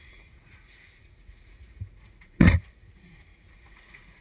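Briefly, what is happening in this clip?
Caver's body and gear moving against cave rock in a tight passage.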